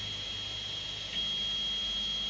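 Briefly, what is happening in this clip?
PowerBelt3D Zero belt 3D printer running a print, its stepper motors giving a steady high whine over a low hum.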